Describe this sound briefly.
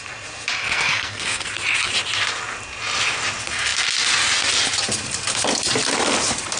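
A corgi puppy and a larger dog playing on a tile floor: irregular scuffling and scrabbling.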